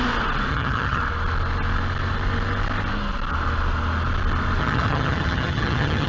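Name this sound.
motorcycle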